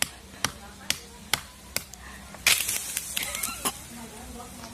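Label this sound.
knife chopping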